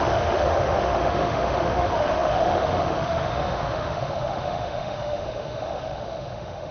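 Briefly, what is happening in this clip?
Southwest Boeing 737's jet engines running as the airliner taxis and turns on the runway.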